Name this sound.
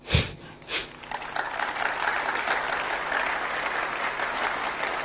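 applause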